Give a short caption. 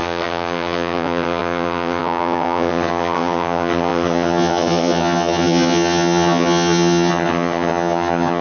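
A small aluminium boat's motor runs steadily under way, over the rush of water and wind past the hull.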